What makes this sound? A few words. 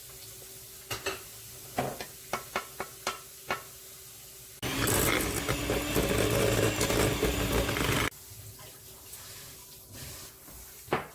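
blender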